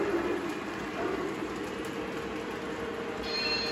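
O gauge three-rail model train running along the layout track, a steady rolling and motor noise. A thin high-pitched tone joins about three and a half seconds in.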